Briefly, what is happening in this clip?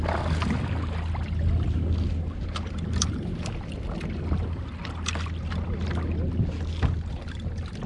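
A small Suzuki outboard motor runs steadily with a low hum, mixed with water washing against the kayak's hull and wind on the microphone. Occasional sharp knocks sound against the hull and gear.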